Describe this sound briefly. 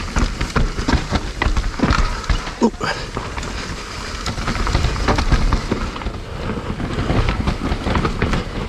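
Mountain bike rolling fast down a dirt trail: a constant low rumble from the tyres on the ground, with frequent rattles and knocks as the bike hits bumps.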